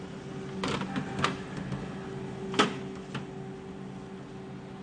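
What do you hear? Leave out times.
BKN-S82 soft-serve ice cream machine, with its twin compressors and motors, running with a steady hum while it dispenses continuously.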